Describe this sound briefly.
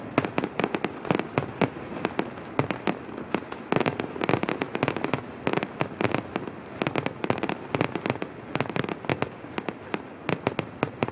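Aerial fireworks display.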